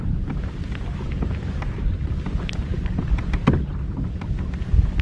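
Wind buffeting the microphone as a steady low rumble, with scattered light clicks and knocks throughout.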